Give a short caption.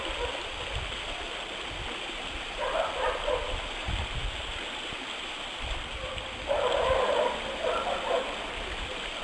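Shallow, partly frozen stream running steadily over its bed.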